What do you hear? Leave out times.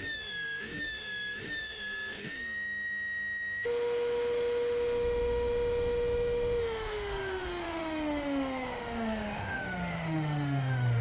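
Electric router starts with a rising whine and cuts a slot in a cast-iron brake disc, its pitch dipping and wavering as the bit loads in the cut.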